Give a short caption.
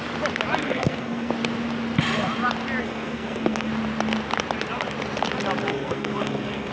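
Five-a-side football on artificial turf: short knocks of the ball being kicked and of running feet over a steady crackling noise.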